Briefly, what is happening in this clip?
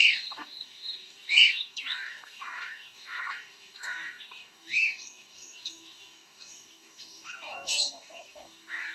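A brood of ducklings peeping: a busy, continuous run of many short, high chirps overlapping one another.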